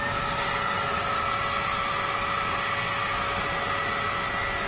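Blower motor running at a steady speed: a loud, even rush of air with a constant whine. It comes on suddenly and holds without change.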